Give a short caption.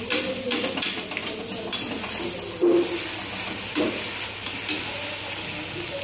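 A slotted metal spatula scraping and knocking against a metal kadhai as sabudana khichdi (sago pearls with fried potato and peanuts) is stirred, over a steady sizzle of frying. There are about eight separate scrapes.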